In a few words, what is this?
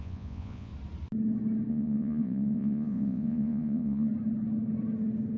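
hum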